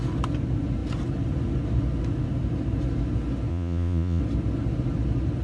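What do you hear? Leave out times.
Steady low background rumble.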